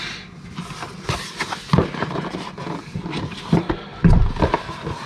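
Boxes and packaging being handled: a brief rustle, then scattered clicks and knocks, with the loudest thud about four seconds in.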